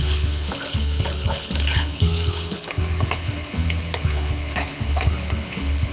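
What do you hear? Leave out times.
Wooden spatula stirring and scraping diced ham, onion, garlic and mushrooms in a nonstick wok, with repeated short scrapes over a steady frying sizzle.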